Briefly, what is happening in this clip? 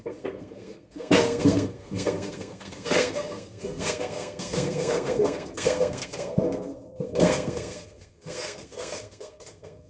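Corrugated zinc roofing sheet being torn apart by hand along a snipped mark, the metal crackling and clanking in many irregular sharp strokes as it rips and flexes.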